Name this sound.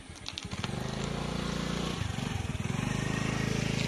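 vehicle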